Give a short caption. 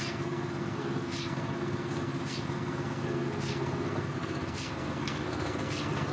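Small gasoline engine on a bale cart running steadily.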